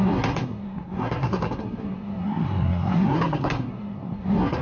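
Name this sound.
car exhaust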